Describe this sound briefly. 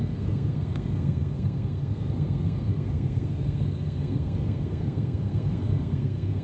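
Cabin noise of an ATR 42-500's turboprop engines and propellers during landing and the roll-out: a loud, steady low drone with faint thin high tones above it.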